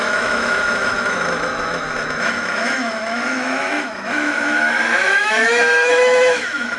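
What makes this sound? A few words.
RC nitro engine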